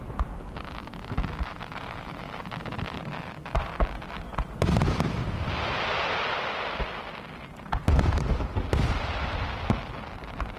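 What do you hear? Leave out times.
Aerial firework shells bursting in a rapid barrage.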